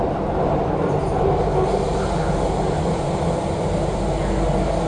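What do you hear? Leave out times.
MTR Island Line Q-Train in motion, heard inside the passenger car.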